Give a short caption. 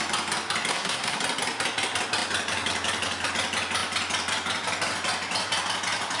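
Harley-Davidson Iron 883's air-cooled 883 cc V-twin, with aftermarket Vance & Hines pipes, starting.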